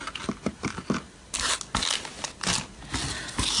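Foil wrapper of a Pokémon Sun & Moon booster pack crinkling and rustling as it is picked up and handled, with scattered light taps of packs and items being moved on the table.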